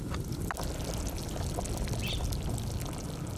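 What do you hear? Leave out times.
A wood fire crackling with scattered sharp pops over a steady low rumble.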